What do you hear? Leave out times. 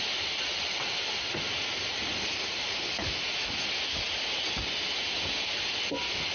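Steady high-pitched drone of forest insects, with a few light knocks and taps from a bamboo cup being handled.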